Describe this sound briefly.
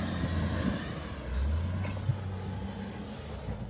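Wheel loader's diesel engine running under load as it pushes earth and brush, its pitch dropping and rising a couple of times.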